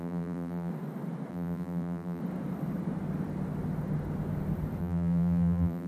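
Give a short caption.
Steady outdoor background noise with a low hum.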